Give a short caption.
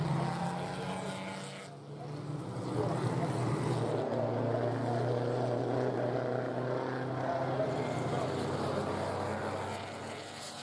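Engines of a pack of 1930s–1950s Grand Prix racing cars running hard as they go by in a group. The sound swells and fades several times as the cars pass.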